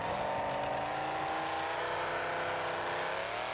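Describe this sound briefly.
Modified pulling tractor's engine running hard at high revs while dragging a weight-transfer sled down the track.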